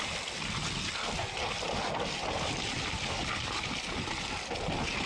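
Mountain bike riding fast down a rough forest trail: tyres rumbling over dirt and wet mud, with the bike rattling and knocking over bumps and roots.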